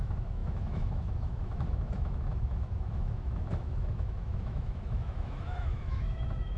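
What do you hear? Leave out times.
Steady low rumble of a car driving slowly on a narrow paved lane, heard from a camera on the outside of the car.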